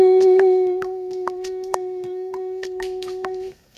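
A person humming one long steady note, held for nearly four seconds and stopping shortly before the end. Under it are light regular clicks, about four a second, from a spinning hula hoop.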